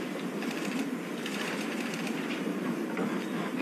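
Steady low room hum with a few faint, short clicks.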